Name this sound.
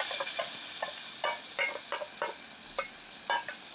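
sizzling oil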